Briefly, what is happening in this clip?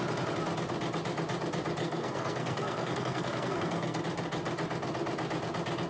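CNY portable computerized embroidery machine stitching.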